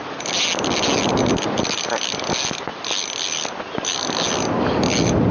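Spinning reel being cranked to retrieve a lure, its gears whirring in about six short bursts with pauses between, and a few sharp clicks.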